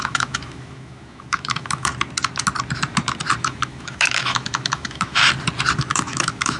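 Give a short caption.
Typing on a computer keyboard.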